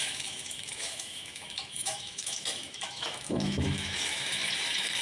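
Mustard seeds sizzling in hot oil in a steel pan, with faint scattered ticks as the seeds heat toward popping. A couple of short knocks come about three and a half seconds in.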